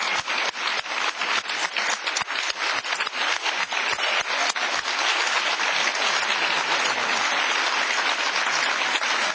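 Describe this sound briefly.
A large audience applauding steadily, dense clapping throughout.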